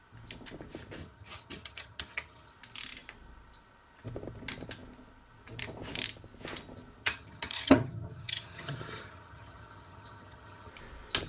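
Ratchet wrench clicking in short runs as bolts on a backhoe's shuttle-shift transmission housing are turned down and torqued, with scattered metal clinks and a few duller knocks.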